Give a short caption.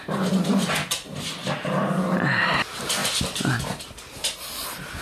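Pugs growling and grunting in play as they tug at a large plush toy dog, with scuffling on the floor.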